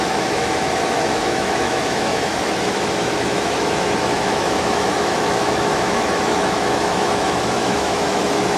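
Steady mechanical hum and hiss at an even level, with two steady tones in it.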